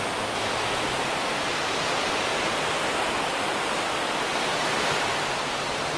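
Small sea waves washing up on a sandy beach, a steady, even rush of surf.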